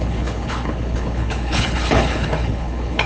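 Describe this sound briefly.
Large stainless pot of water boiling, a steady bubbling hiss, with a few sharp clinks.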